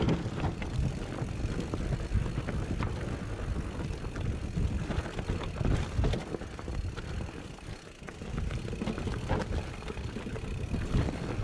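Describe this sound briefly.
Mountain bike riding down a rocky technical trail: a constant clatter of tyres over stones and the bike rattling and knocking over bumps, over a low, uneven rumble.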